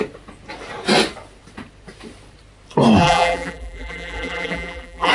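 A man's heavy, pained breathing: a short sharp breath about a second in, then two long sighing exhales that fall in pitch into a groan. The second, near the end, is the loudest. It is the reaction to the burn of an extremely hot scorpion-pepper sauce.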